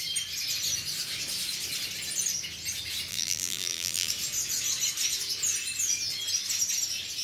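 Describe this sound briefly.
A flock of captive siskins chirping and twittering together, a constant overlapping chatter of high chirps and trills with no pauses.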